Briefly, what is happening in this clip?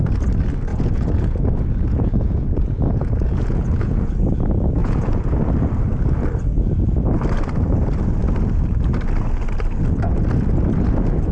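Wind buffeting the microphone over the rumble and chatter of a downhill mountain bike running fast on a dirt trail, tyres on loose ground and the bike rattling over bumps.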